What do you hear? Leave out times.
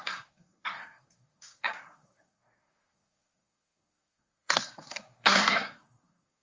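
Short bursts of clattering, rattling noise picked up by an open video-call microphone.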